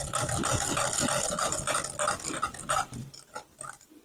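Wire whisk beating a thick quark-and-yogurt cream in a glass bowl, ticking against the bowl at about four strokes a second as milk is worked in to make it creamy. It fades out near the end.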